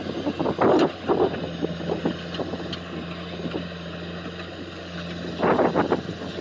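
JCB 3DX backhoe loader's diesel engine running steadily while working the backhoe, with loud clattering bursts as bucketloads of stony soil drop into a steel tractor trolley, about half a second in and again about five and a half seconds in.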